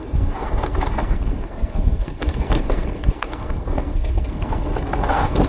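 Mountain bike (an e-mountain bike) riding fast down a rough dirt trail: wind buffeting the microphone under a steady clatter of tyres, chain and suspension over bumps, with one sharp knock about three seconds in.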